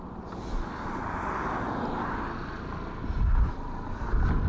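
Suzuki Burgman Street 125 scooter's single-cylinder engine running at a standstill, then the scooter pulling away about three seconds in, with a low wind rumble on the microphone growing as it moves.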